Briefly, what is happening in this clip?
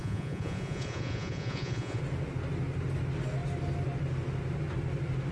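Elevator car running with a steady low hum.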